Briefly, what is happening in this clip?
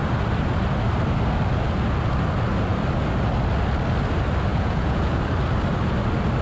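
Altus motorglider in flight: a loud, steady, unchanging rush of flight noise, airflow and machine noise blended together.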